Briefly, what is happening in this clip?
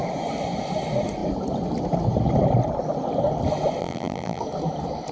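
Scuba diver breathing through a regulator underwater.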